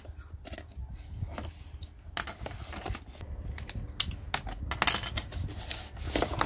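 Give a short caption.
Cardboard box and plastic packaging of a toy doctor-kit playset being handled and opened: irregular scraping, tearing and crinkling with scattered sharp clicks and taps, over a low steady hum.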